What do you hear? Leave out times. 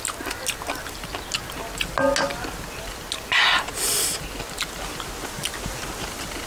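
Close-up eating sounds of a person chewing cooked fish: many small wet lip smacks and chewing clicks.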